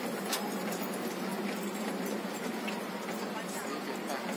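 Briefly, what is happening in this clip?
Taipingshan's small yellow narrow-gauge forest train (the Bong Bong train) approaching, passing close and moving away.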